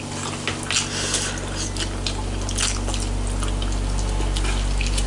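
A person biting and chewing food held in the hand, close to the microphone: scattered wet mouth clicks and smacks, over a steady low hum.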